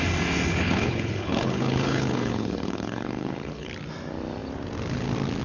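Several motorcycle engines running as the bikes ride along the road. Their pitch drops and then climbs again around the middle.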